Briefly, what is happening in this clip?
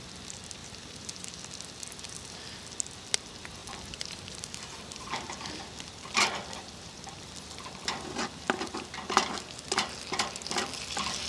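Vegetables sizzling in a frying pan over a campfire, with a wooden spatula scraping and tapping against the pan.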